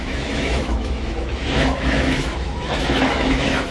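Detangling brush dragged through wet, conditioned hair in repeated strokes, a soft swish roughly every half second to a second, over a low steady hum.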